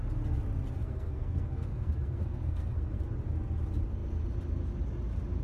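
Scania Omnidekka double-decker bus with a Scania DC9 diesel and ZF gearbox, heard from inside the passenger saloon while under way: a steady low engine and drivetrain rumble.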